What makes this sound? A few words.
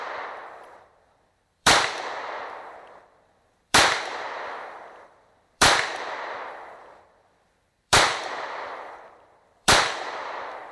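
pistol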